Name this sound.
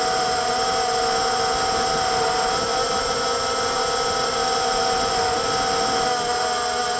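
drone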